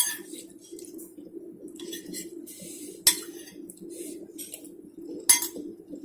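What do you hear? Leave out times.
Metal spoon clinking and scraping against a ceramic plate while eating: about five sharp clinks, with softer scraping between them, over a faint steady low hum.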